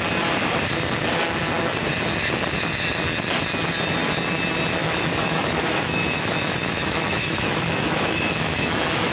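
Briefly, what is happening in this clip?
Electric grinder wheel grinding the fingers of a Hero Splendor Plus motorcycle clutch basket, a loud steady metal-on-abrasive grinding.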